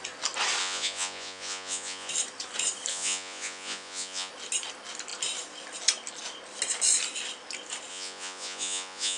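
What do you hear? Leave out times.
Metal forks clinking and scraping against stainless steel plates as noodles are picked up and eaten, in irregular taps and scrapes.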